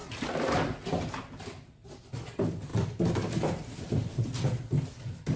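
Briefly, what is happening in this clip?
Honda WJR4025 backpack sprayer being lifted out of its cardboard box and set down on the floor: an irregular run of knocks, bumps and rustles of its plastic tank, frame and packaging.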